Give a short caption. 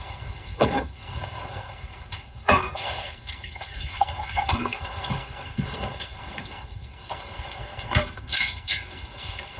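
Metal camping cups, flask and cookware being handled: scattered clinks, taps and knocks.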